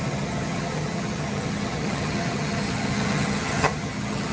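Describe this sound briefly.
Diesel engines of heavy tractor-trailers, a Super Brigadier dump truck and a Kenworth T800, pulling past at low speed.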